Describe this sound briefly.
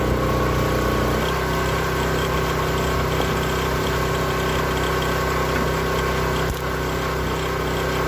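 Built-Rite hydraulic log splitter's gas engine running steadily, driving the hydraulic pump.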